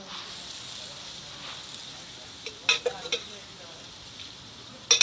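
Lachha parathas sizzling in oil on a large flat iron tawa, a steady hiss. Metal tongs click and scrape against the griddle twice: once about two and a half seconds in and again just before the end, louder than the sizzle.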